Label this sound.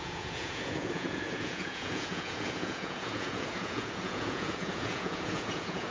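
freight train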